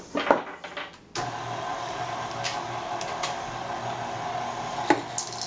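A few knocks and clicks of a spatula against a stainless steel mixing bowl, then, about a second in, a KitchenAid Artisan stand mixer is switched on and runs with a steady hum, its flex-edge beater working thick chocolate chip cookie dough. A single knock about four and a half seconds in.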